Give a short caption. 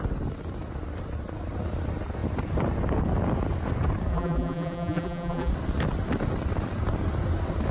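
Riding in a Toyota FJ40 Land Cruiser over loose, rutted sand: a steady low engine rumble and wind buffeting the microphone, with scattered knocks and rattles from the vehicle.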